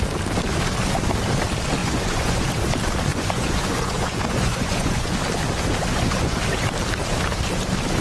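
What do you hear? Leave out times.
Steady, unchanging rushing noise like heavy rain or a white-noise track, with a stronger low rumble underneath. It is the masking layer of a subliminal audio.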